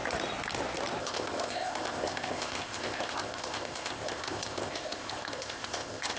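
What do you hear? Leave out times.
Indistinct chatter of several voices at an outdoor sports ground, with many short clicks and knocks throughout.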